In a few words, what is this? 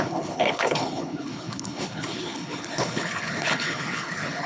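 pressure washer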